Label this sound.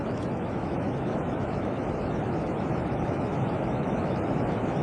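weir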